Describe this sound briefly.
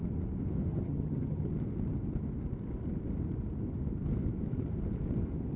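Wind buffeting the microphone of a bicycle-mounted camera while riding along a paved road, a loud, steady low rush.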